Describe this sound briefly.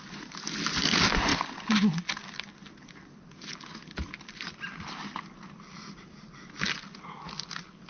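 Footsteps crunching unevenly on a hiking trail.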